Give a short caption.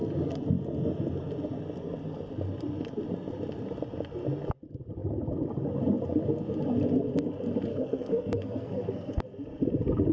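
Muffled underwater gurgling and bubbling water, a dense churning wash.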